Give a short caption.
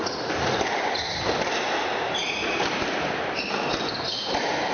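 Squash rally: the ball cracking off racket and walls again and again, with sneakers squeaking on the wooden court floor, all echoing in the enclosed court.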